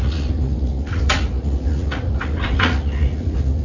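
A few short clicks and scrapes of metal tongs and a stirring spoon as browned beef chunks are lifted off a tray and dropped into a pot, over a low steady hum.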